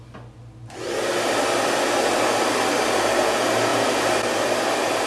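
Hair dryer with a diffuser attachment switched on about half a second in, then blowing steadily. She pixie diffuses, turning the dryer off before each new section of hair and back on again.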